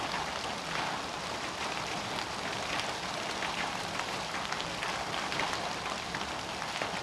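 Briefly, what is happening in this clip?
Heavy hail and rain pelting down: a dense, steady hiss of rain with countless small clicks of hailstones striking the ground, and now and then a sharper knock.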